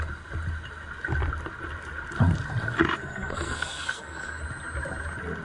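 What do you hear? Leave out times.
Scuba diver breathing through a regulator underwater.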